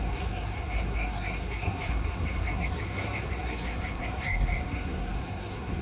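A small bird calling in a quick run of short, high chirps, about five a second, which stops about five seconds in. Fainter falling calls sound higher up, over a steady faint hum and a low rumble.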